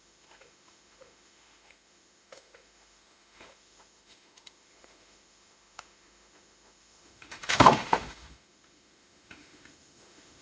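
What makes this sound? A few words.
impact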